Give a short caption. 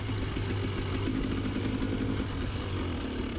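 Off-road motorcycle engine running at fairly steady, low revs, with a few short knocks along the way.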